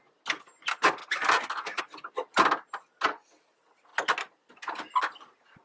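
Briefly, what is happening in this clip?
Irregular clunks, clicks and scraping rattles from the parking brake and column shift lever of a 2004 Chevrolet Suburban being worked by hand, in a dozen or so short bursts with a couple of brief pauses.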